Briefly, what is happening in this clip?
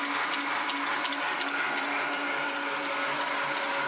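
Napkin paper folding machine running, a steady mechanical clatter with a fast, even ticking from its folding and feed mechanism and a steady hum underneath.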